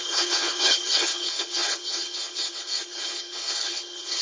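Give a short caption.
A bowl gouge cuts the inside of a spinning Brown Mallee burl and epoxy resin blank on a wood lathe, making a steady dense scraping crackle over the lathe motor's even whine.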